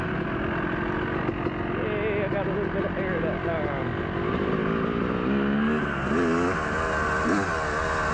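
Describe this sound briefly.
Yamaha YZ250 two-stroke dirt bike engine being ridden hard, its pitch rising and falling again and again as the throttle opens and closes through the gears, over a steady rushing noise.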